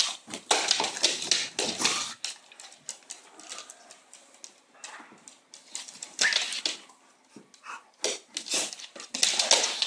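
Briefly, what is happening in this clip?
Two dogs play-fighting: growling and scuffling, with claws clicking and scrabbling on a wooden floor.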